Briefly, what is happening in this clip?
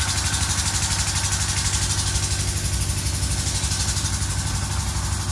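A vehicle engine running steadily with a low hum.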